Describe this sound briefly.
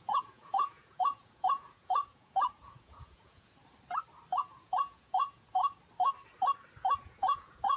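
White-breasted waterhen calling.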